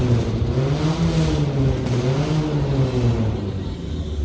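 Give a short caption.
Motorcycle engine revved up and down over and over.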